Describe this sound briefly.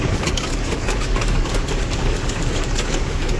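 Hail and heavy rain drumming on a car's roof and windshield, heard from inside the car as a dense, steady patter of many small ticks over a low rumble.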